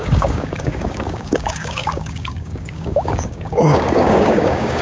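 Shallow river water splashing as a hooked brown trout is played and brought to the bank: scattered small splashes and drips, then a sudden louder splashing rush about four seconds in.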